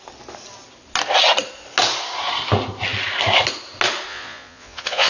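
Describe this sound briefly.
Fingerboard clacking on a desk and a metal rail: several sharp clacks of the small wooden deck and its wheels popping and landing, with short scraping slides between them.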